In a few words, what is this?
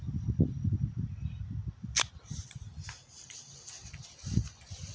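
toy golf club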